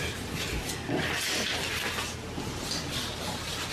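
Light knocks and soft rustling of Monopoly paper money and pieces being handled on a tabletop, a few short scattered sounds.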